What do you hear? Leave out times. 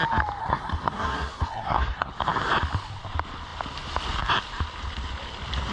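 Seawater rushing and splashing close against the camera as a longboard rides through breaking whitewater, with a low rumble of wind and water buffeting the microphone.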